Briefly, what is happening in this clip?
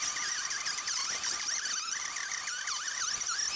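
Countertop blender running on a very thick frozen mix of ice and frozen strawberries, the motor labouring to blend through it, its whine wavering up and down.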